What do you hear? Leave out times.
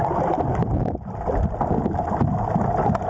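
Underwater sound picked up through a camera housing: a steady hum with gurgling and ticking of air bubbles exhaled from a diver's surface-supplied regulator.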